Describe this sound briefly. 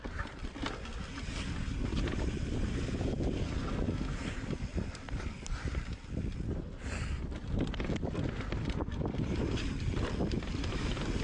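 Wind rushing over the microphone and mountain bike tyres rolling over a dirt trail while riding downhill, with frequent knocks and rattles from the bike on rough ground.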